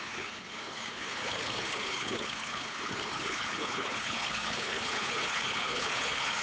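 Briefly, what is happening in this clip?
Tractor diesel engines running.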